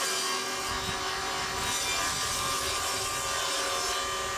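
A saw cutting through a sheet of OSB board as the board is pushed along the bench: a steady, continuous sawing noise.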